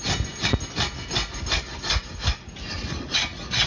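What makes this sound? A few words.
drawknife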